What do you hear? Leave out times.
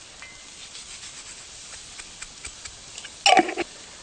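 A few short clattering knocks as cooking things are handled over a bowl of chopped herbs.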